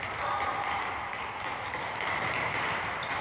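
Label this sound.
soccer ball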